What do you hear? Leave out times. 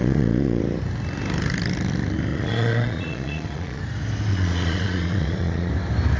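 A long column of motorcycles riding past one after another, each engine rising and falling in pitch as it goes by.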